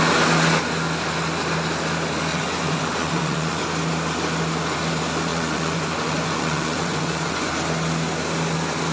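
Small rice mill running steadily: a machine hum that dips briefly about every half second, under a constant rushing rattle of paddy rice grains pouring through the mill and over its perforated screen.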